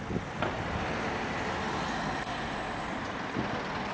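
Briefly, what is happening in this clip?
Road traffic with a heavy diesel vehicle's engine running close by, over steady tyre and traffic noise.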